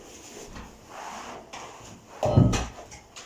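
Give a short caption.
Carpet fitters' hand tools knocking on a carpeted floor as carpet is tucked and fixed at the wall edges: a handful of dull, irregular knocks.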